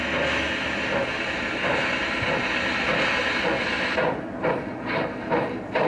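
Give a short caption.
Sound unit of a Märklin gauge 1 class 50 model steam locomotive.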